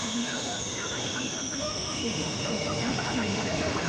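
High-pitched turbine whine of a Sukhoi Su-30MKM's AL-31FP jet engines running on the ground, its pitch slowly falling, with voices in the background.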